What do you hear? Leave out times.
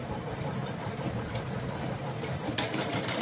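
Hirose sewing machine stitching a narrow fabric strip.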